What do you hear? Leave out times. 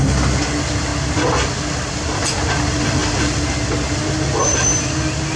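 CAT 307E mini excavator's diesel engine running steadily while the bucket works through water and rock, with splashing and water pouring from the bucket.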